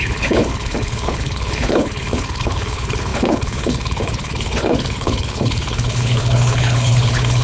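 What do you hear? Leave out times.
Small motor driving a miniature sugarcane juicer's rollers through a belt, running with a steady low hum.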